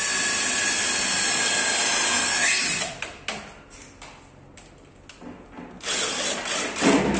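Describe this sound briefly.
Cordless drill working into the bottom corner of a wood-laminate cabinet panel.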